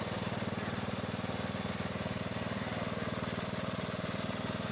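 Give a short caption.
Wheel Horse 857 garden tractor's single-cylinder engine running steadily while the tractor drives along.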